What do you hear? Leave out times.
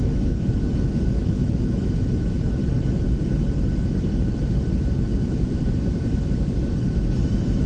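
Cabin noise of a Boeing 737-700 on approach, heard from a window seat over the wing: a loud, steady rumble of airflow and the CFM56-7B turbofan engines, with a steady low hum and a thin high whine over it.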